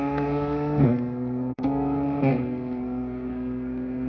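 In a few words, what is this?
motorbike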